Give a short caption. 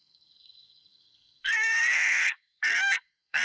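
Female junglefowl cackling 'kek' calls, the call a hen gives to draw in a male. The calls are loud and clipped.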